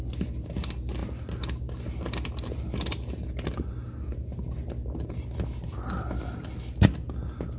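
Hand ratcheting wrench clicking irregularly as it is worked back and forth to drive a screw into the roof's wood, with one sharper click about six and a half seconds in. A steady low hum runs underneath.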